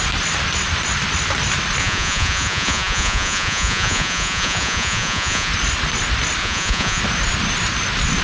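Outdoor summer ambience among trees: a steady high hiss of insects, with one insect call pulsing about three times a second, over a low rumble.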